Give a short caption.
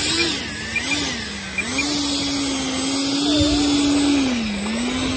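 The 70 mm electric ducted fan (12-blade, 2150kv motor) of an RC model jet whining.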